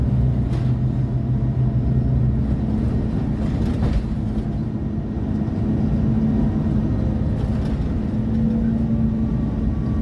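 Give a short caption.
MAN A23 Lion's City G articulated city bus's six-cylinder diesel engine idling steadily at a stop, with a few faint clicks.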